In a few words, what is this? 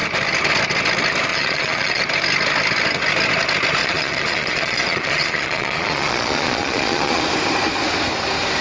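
boat engine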